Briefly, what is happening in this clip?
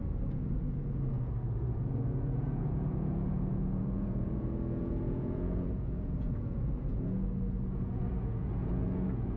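Volkswagen Golf GTI TCR's turbocharged 2.0-litre four-cylinder engine heard from inside the cabin while driven hard. The engine note falls as the car slows.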